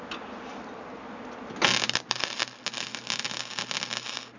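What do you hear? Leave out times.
MIG welder arc crackling on sheet steel in two bursts, welding up holes in a truck's inner door panel.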